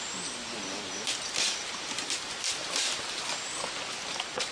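A series of sharp clicks and knocks at uneven intervals, about seven of them, the loudest about one and a half seconds in, over a faint steady forest background.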